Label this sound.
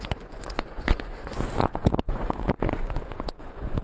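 crackling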